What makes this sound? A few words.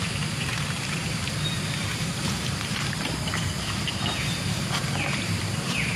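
monkey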